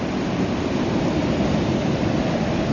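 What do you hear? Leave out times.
Ocean surf breaking over a shallow reef shore, a steady, unbroken rush of water noise.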